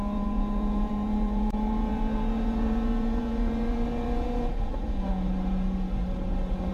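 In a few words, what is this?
car engine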